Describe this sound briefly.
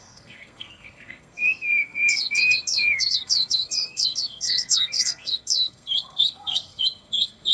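Small songbirds calling.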